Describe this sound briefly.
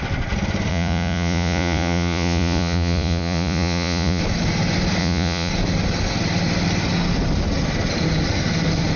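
Sharmax S500 motorized ski-tow engine running steadily under load as it hauls a loaded sled across snow and ice.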